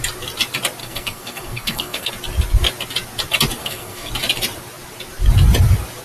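Computer keyboard typing: faint, irregular key clicks as a short line of text is typed, with a soft low thump about five and a half seconds in.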